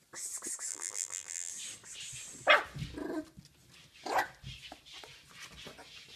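Miniature Bull Terrier puppies about a month old yapping: a loud yelp just under three seconds in and another about four and a half seconds in, with scuffling and rustling in the first two seconds.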